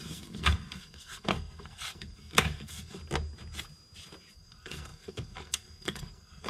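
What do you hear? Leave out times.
Plastic passenger kick panel being pulled and worked loose by hand, irregular clicks, knocks and rattles of the trim and its clips with rustling between them.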